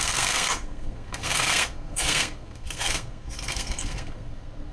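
Silver Reed LK150 knitting machine carriage pushed along the needle bed, knitting a row. It rattles and rasps over the needles in several short pushes and stops about four seconds in.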